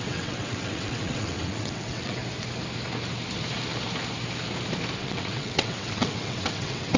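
Steady rain falling during a thunderstorm, with a few sharp taps of drops in the second half.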